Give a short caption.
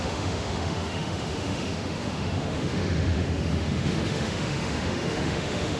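Steady rushing noise, wind on the phone's microphone, over a low rumble from heavy scrapyard machinery such as a grapple excavator.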